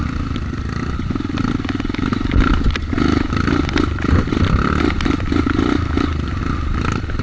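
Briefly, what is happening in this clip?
Dirt bike engine running at low revs, swelling and easing a few times as the throttle opens.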